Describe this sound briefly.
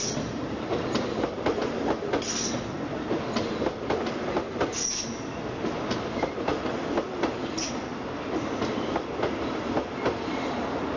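ICE high-speed train rolling slowly past, with a continuous rumble of wheels on rail.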